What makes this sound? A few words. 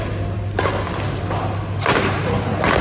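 badminton racket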